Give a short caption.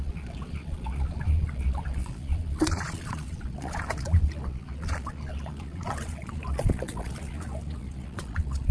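Small waves lapping against shoreline rocks.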